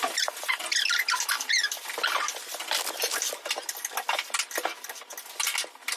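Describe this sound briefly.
Ink brush bristles stroking and scratching across paper in many short, quick strokes, with a few brief squeaks among them.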